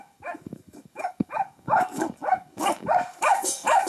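Puppy barking in quick short yaps, about three a second, growing louder about two seconds in, at a rock stuck under its metal food bowl. One sharp knock sounds between the barks about one and a half seconds in.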